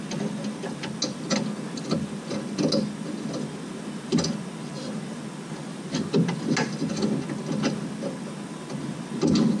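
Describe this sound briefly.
Irregular small clicks, taps and knocks of hands working the plastic and metal flap linkage on a Mercedes SLK230 Vario roof's folding shelf while fitting the tensioner ropes.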